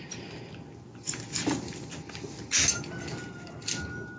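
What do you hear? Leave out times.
A VW Mk1 ignition lock cylinder and key being worked into a new steering lock housing: quiet handling with a few small clicks.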